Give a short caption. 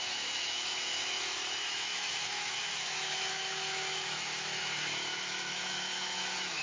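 Black and Decker electric carving knife running steadily with a high whine, its reciprocating blades sawing through a thick sheet of dense foam.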